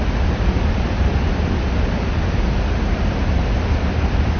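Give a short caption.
Waterfall: a steady, even rush of falling water with a deep low rumble under it.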